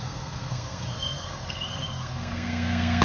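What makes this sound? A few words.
diesel engine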